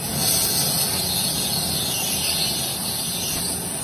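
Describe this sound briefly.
Twin-shaft industrial shredder running steadily, its toothed cutters turning against a steel gas cylinder they have not yet bitten into.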